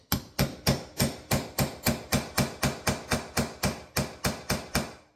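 A hammer tapping a punch held on a steel part of a Mitutoyo height gauge, which rests on a wooden block. It is a steady, even run of about eighteen strikes at about three a second, stopping about four and a half seconds in.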